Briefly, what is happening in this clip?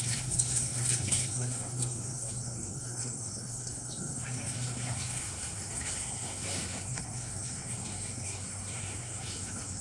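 A steady hiss over a low hum.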